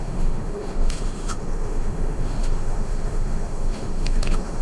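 Desert tortoise biting and chewing a prickly pear cactus pad: irregular crisp crunches and snaps, about eight over a few seconds.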